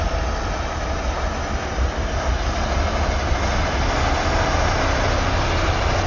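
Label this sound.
truck engine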